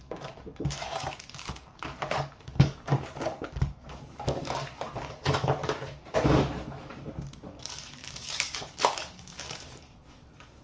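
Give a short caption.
A sealed box of hockey trading cards being unwrapped and its foil packs torn open and the cards handled.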